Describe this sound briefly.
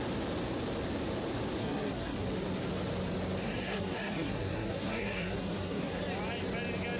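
Steady drone of a small jump plane's engine and propeller with rushing air, heard inside the cabin.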